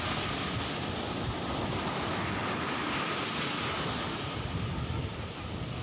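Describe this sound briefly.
Surf breaking and washing up a sandy beach, a steady rush of foaming water that swells and ebbs as each wave comes in.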